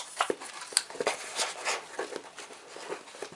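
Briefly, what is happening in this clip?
A cardboard snack box being handled and rummaged through: scattered rustling and light knocks.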